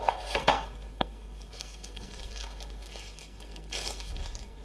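Packaging crinkling and rustling as a small streaming stick is taken out of its wrapping. There are irregular bursts of crinkle in the first second, a sharp click about a second in, and another rustle about four seconds in.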